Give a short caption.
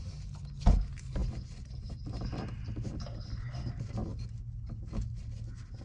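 Gloved hands working a corrugated fuel filler hose onto its fitting under a car: scattered light clicks and rubbing.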